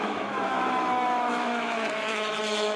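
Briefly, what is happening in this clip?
Ford Fiesta rally car's engine driven hard, its revs climbing and dropping again and again through gear changes and corners, with a few sharp cracks along the way.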